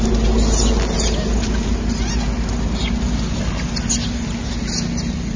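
A large troop of macaques feeding on scattered watermelon pieces, with short high-pitched squeaks and scuffling dotted through a steady low background hum.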